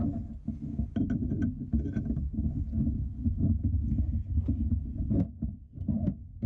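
Drilling and tapping 1/8 NPT holes in a turbocharger housing: a dense, uneven low rumble of tool work broken by irregular clicks and knocks.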